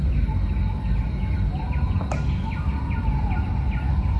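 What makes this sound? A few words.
flashlight switch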